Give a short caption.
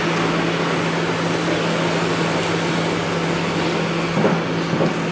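Construction site noise: heavy machinery's engine running steadily under a general din.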